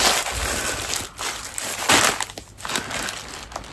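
Plastic bags crinkling and rustling as a packet is handled and a plastic carrier bag is rummaged through, with one sharp, louder crackle about two seconds in and smaller crinkles after it.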